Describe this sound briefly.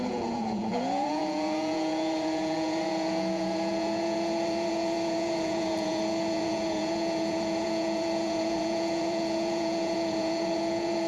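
CFMoto UForce 600 side-by-side's single-cylinder engine running at a steady road-cruising pitch.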